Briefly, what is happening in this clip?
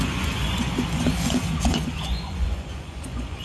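Steel spanner clinking against the bolt head on a tractor's power steering filter cover: scattered light metal taps.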